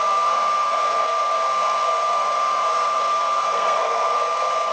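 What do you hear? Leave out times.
TV-16 lathe running steadily with a whine from its drive, while a cutter turns a steel blank.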